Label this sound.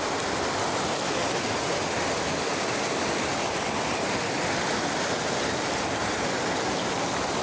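stream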